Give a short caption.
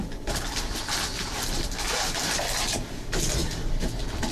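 2014 Panini Contenders football hobby boxes being opened by hand and their packs pulled out and stacked: cardboard and foil packs rustling and scraping.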